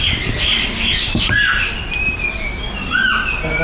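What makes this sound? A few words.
food pouring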